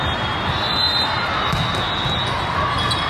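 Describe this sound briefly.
Volleyballs thudding sharply as they are bounced and hit, several separate impacts over a steady crowd hubbub echoing in a large hall.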